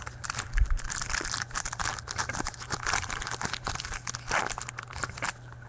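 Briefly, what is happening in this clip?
Foil wrapper of a football trading-card pack crinkling and tearing in irregular crackles as it is opened by hand.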